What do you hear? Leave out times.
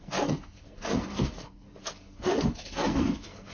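Corded electric drill driving screws through gypsum board into wooden studs, in short repeated bursts with the motor pitch rising and falling.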